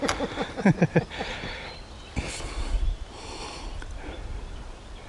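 Fishing rod and reel handled during a cast: a few sharp clicks in the first second or so, a brief rush about two and a half seconds in, then a short hiss.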